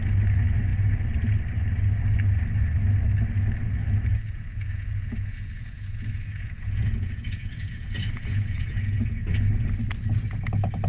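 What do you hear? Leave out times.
A tow vehicle's engine running steadily with a low hum, with many short clicks and rattles from the boat trailer as it is reversed down a launching ramp.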